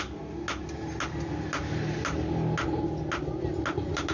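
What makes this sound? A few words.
hammer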